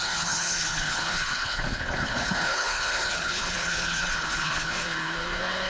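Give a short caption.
Craftsman chainsaw running hard and cutting through dried palm frond bases. The engine pitch repeatedly rises and dips as the chain bites and frees.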